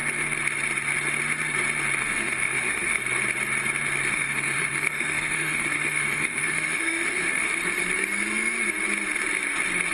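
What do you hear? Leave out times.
Mini sprint race car engine running hard, heard from inside the open cockpit while lapping a dirt oval.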